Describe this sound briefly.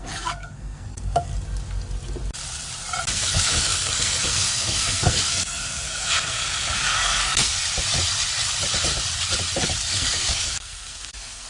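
Fish cake strips, onion and scallions sizzling as they stir-fry in oil in a frying pan.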